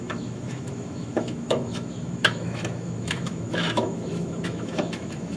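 A few scattered light clicks and knocks of metal parts being handled as a front shock absorber is fed up through the coil spring, over a steady low hum.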